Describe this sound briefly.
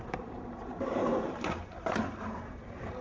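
Skateboard wheels rolling on concrete, with many sharp, irregular clacks as the board slaps and lands on the ground during tricks.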